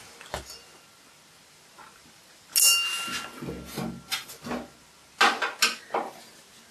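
A sharp metallic clink about two and a half seconds in, then a ringing tone that fades over about two seconds, from the metal parts dish of screws. Several light clicks and knocks follow as hands work on the steel rack-mount case.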